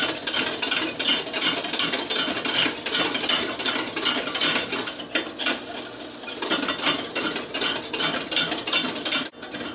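Wire whisk beating egg yolks and water in a glass bowl, its wires scraping and ticking against the bowl in quick, steady strokes as the sabayon for hollandaise is cooked over steam.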